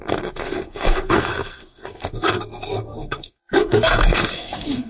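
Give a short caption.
Red latex balloon being blown up by mouth: a series of long puffs of breath into it with short pauses for breath between, the rubber squeaking and rustling more loudly as it grows large and is handled.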